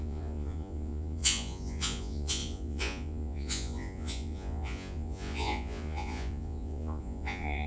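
A person gulping down milk from a mug in one go, a run of short swallowing clicks about every half second, over a steady low hum.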